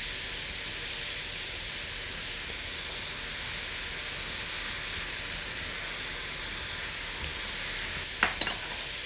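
Ginger soy sauce bubbling and sizzling steadily in a nonstick frying pan as whole abalone are laid into it. A couple of sharp clicks about eight seconds in.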